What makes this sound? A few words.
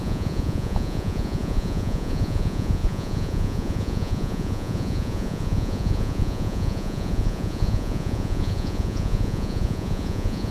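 cricket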